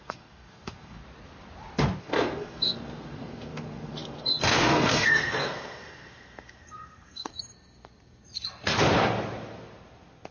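Heavy metal door sounds: two knocks, then a long loud clanking slide about four and a half seconds in with a metallic ringing tone, and another loud slam about eight and a half seconds in.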